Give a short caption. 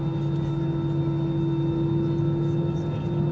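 Airbus A320-214's CFM56 jet engines heard inside the cabin, running with a steady low hum at low thrust as the aircraft lines up on the runway.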